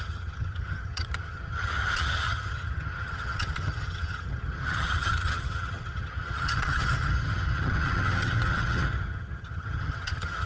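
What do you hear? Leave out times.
Atomic race skis carving down a groomed slope.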